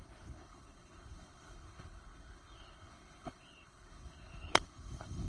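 A golf club striking the ball on a short, lofted pitch shot: one sharp click about four and a half seconds in, after a quiet address. Small birds chirp now and then, and a low rumble rises near the end.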